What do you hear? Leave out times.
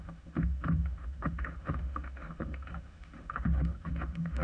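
Wind buffeting the microphone with a steady low rumble, over irregular splashing and slapping of choppy sea water against a kayak hull.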